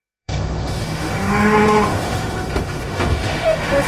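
A cow mooing once, about one and a half seconds in, over a steady low rumble of outdoor ambience that starts suddenly just after the opening.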